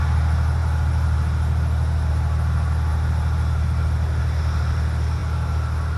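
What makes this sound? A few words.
tractor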